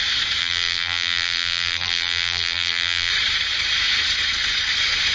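Kubota tractor's diesel engine running steadily under load as the tractor tries to pull out of deep mud; the tractor is stuck and not moving at all.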